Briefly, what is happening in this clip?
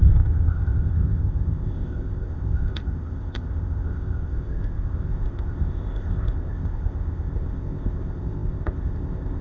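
A car driving, heard from inside the cabin: a steady low rumble of road and engine noise, with the engine's hum shifting in pitch now and then.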